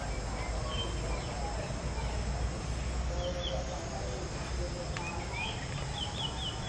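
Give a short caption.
Outdoor ambience: a steady low rumble with faint small birds chirping.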